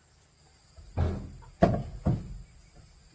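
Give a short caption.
A hand tool striking wood in two runs of steady blows.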